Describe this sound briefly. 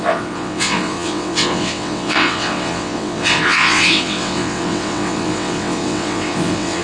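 A utensil stirring and scraping spaghetti in sauce in a nonstick frying pan, with repeated clicks of the utensil against the pan and a steady low hum underneath.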